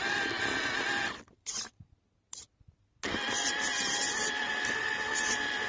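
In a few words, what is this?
RC tractor motor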